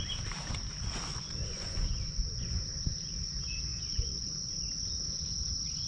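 Insects singing a steady, unbroken high-pitched trill. It cuts out abruptly near the end.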